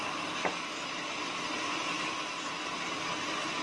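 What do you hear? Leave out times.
Band sawmill running steadily as its blade saws through teak, a dense even whirring noise. Two sharp clicks and two heavier knocks break through it at intervals.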